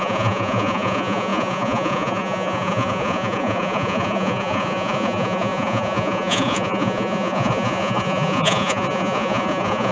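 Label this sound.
school bus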